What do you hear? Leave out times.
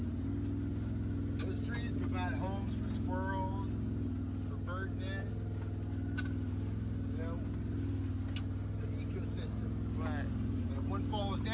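Side-by-side UTV engine running steadily as it drives, a constant low drone.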